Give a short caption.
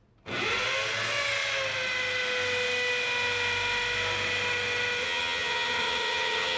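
Cordless hammer drill boring into a concrete floor.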